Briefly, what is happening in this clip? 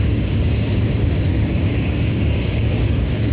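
CSX mixed manifest freight train rolling past at close range.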